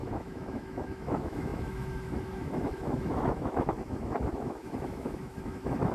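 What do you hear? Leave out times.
Wind buffeting the microphone in uneven gusts over a continuous low rumble, with a faint steady hum running underneath.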